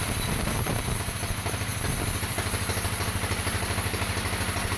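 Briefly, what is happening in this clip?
Vertical band sawmill running and cutting through a large teak log, a loud, steady machine drone with a fast even pulsing.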